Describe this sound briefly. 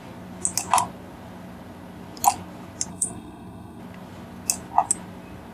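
Computer mouse and keyboard clicking as a 3D model is scaled and moved: about a dozen short, sharp clicks, some singly and some in quick pairs, spread across the stretch.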